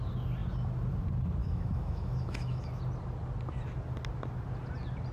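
Outdoor woodland ambience: faint bird chirps over a steady low rumble, with two sharp clicks partway through.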